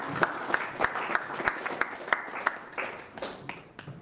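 A small congregation applauding: a burst of clapping with a few sharp close claps standing out, tapering off in the last second or so.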